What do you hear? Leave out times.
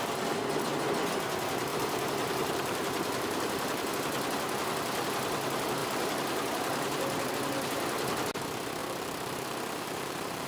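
Multi-head computerized embroidery machine running, its needles stitching at speed with a dense, steady, rapid clatter.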